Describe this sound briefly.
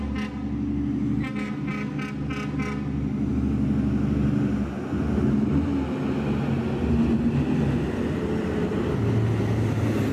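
Heavy truck's diesel engine running through the whole stretch.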